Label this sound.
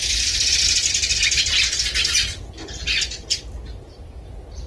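songbird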